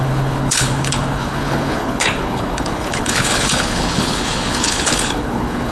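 Sharp plastic clicks and ticks from the opened PS3 Slim's Blu-ray drive as a disc is set in and the drive mechanism starts up, the loudest click about half a second in, with a faint hiss in the middle stretch.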